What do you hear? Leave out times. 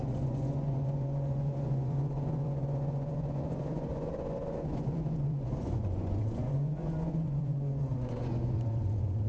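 Car engine heard from inside the cabin, driven through a tight cone-and-tyre slalom.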